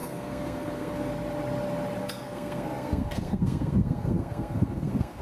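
A steady mechanical hum that turns into a louder, uneven low rumble about three seconds in. Two light clinks of a spoon or fork on a plate come before it.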